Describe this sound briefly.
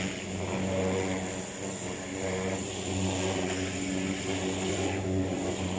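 Greenworks 1700 PSI electric pressure washer running with a steady pitched hum, its water jet hissing as it sprays a mower.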